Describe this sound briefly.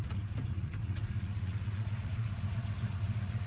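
1966 Chevrolet Impala's engine idling steadily, a constant low drone.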